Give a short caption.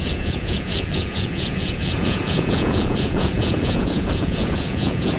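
A small helicopter running on the deck.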